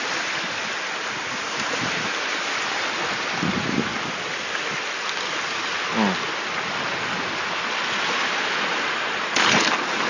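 Wind and small waves lapping against the shore, then two shotgun shots about a second apart near the end, fired at a duck coming in over the decoys.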